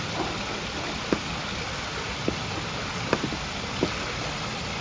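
Steady, even rushing noise with a few faint short ticks.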